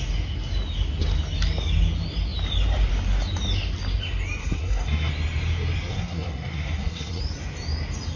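Birds chirping outdoors: many short chirps that glide up and down, scattered through the whole stretch, over a steady low rumble.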